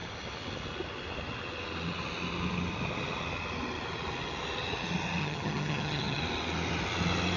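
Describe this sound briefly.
Kubota M6040SU tractor's diesel engine working a flooded rice paddy. It grows steadily louder as the tractor approaches.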